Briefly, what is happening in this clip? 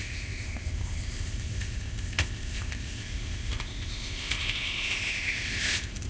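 White foam squeezed out of a balloon through a plastic piping nozzle onto slime.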